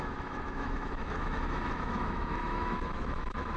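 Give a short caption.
Racing kart engine running hard, its pitch rising and falling as it accelerates and lifts through corners, with heavy wind rumble on the onboard microphone.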